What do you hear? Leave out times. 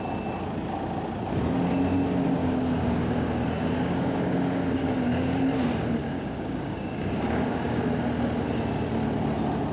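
Forklift engine running under load.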